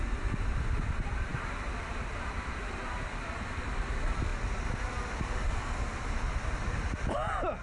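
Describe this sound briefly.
Steady rushing noise.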